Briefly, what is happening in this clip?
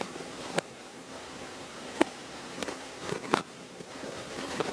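Tidal seawater moving around a submerged camera, heard from underwater: a steady rushing with about ten sharp clicks and pops scattered irregularly through it.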